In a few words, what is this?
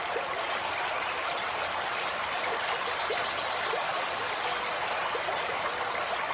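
stream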